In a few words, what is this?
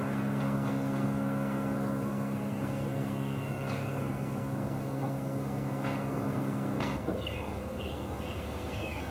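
motorboat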